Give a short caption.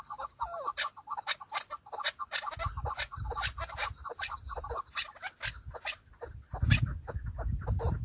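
Chukar partridge calling.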